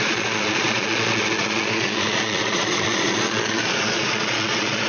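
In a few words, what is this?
hot air station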